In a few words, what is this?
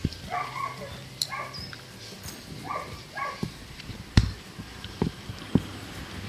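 dog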